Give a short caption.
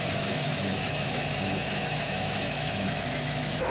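Electric horizontal dough mixer running as it kneads yeasted hotteok dough: a steady motor hum with a pulsing low drone.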